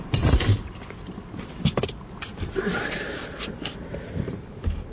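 Handling noise inside a car: a loud rustle just under a second in, then scattered light clicks and knocks as the camera is moved and set in place.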